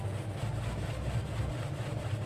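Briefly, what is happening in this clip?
Front-loading washing machine drum spinning at speed, with a low motor hum and a regular rhythmic beat from the turning drum.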